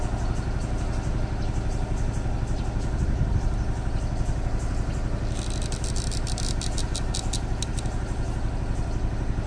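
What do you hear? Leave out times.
A steady low engine hum, like a motor idling, running unchanged throughout.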